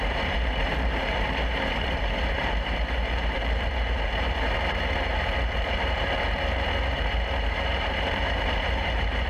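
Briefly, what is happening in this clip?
Mini wedge dirt race car's small single-cylinder engine running steadily at speed, heard from a camera mounted on the car, over a constant deep rumble.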